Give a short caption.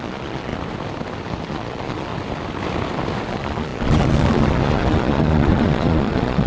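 Steady rain drumming on tent fabric, heard from inside the tent.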